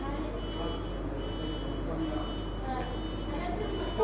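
Background chatter of other people's voices over a steady low hum, with a thin high tone that comes and goes; the wire being threaded makes no clear sound of its own.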